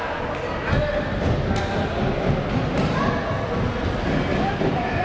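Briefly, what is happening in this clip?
Many voices talking and calling out at once in a large hall, with occasional thuds.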